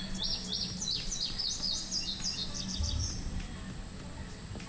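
A songbird calling a rapid run of short, high chirps for about four seconds, then stopping.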